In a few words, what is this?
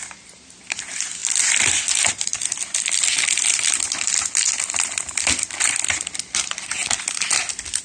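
foil wrapper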